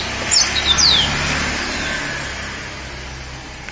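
Small birds chirping in short, quick, falling notes during the first second or so, over the low hum of a passing motor vehicle that swells about a second in and then slowly fades away.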